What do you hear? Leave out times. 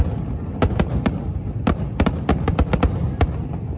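Aerial fireworks display.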